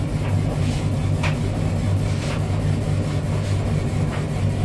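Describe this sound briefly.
A steady low mechanical hum, with a few light clicks and taps scattered through it.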